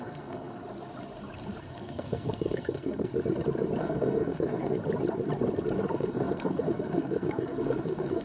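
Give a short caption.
Underwater bubbling and gurgling, typical of a scuba diver's exhaled bubbles.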